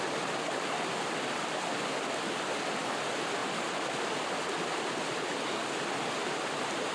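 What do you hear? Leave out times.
Small mountain-stream waterfall rushing and splashing over rocks, a steady dense roar of water.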